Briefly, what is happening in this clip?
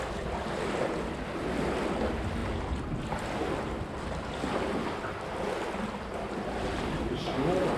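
Wading footsteps splashing through shin-deep water inside a concrete box culvert.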